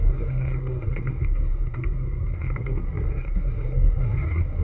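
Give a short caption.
Wind rushing over a hang glider's wing-mounted camera microphone in flight: a steady low rumble.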